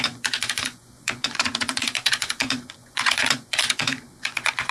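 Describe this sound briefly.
Typing on a stock Glorious GMMK 2 65% mechanical keyboard with factory-lubed Glorious Fox linear switches: fast runs of keystrokes broken by short pauses.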